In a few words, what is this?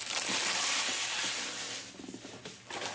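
wrapper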